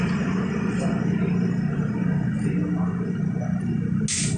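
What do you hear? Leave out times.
Steady low background rumble of room noise.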